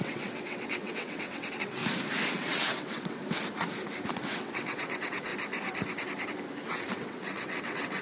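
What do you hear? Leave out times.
Pencil rapidly scribbling back and forth on paper to shade an area solid black.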